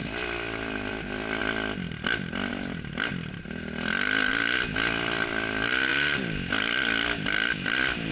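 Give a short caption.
Dirt bike engine revving up and down again and again as the rider works the throttle over rough trail, close to the rider's helmet, with rattles and knocks from the bike over rocks and roots.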